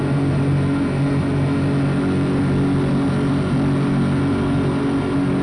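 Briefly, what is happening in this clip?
Speed boat's twin 225-horsepower outboard motors running steadily at speed, a constant low drone over the rushing noise of the wake.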